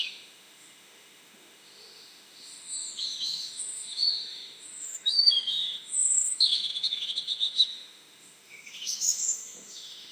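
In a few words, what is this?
bird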